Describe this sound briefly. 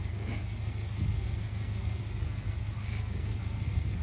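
Wind buffeting the microphone: an uneven low rumble with a faint hiss above it.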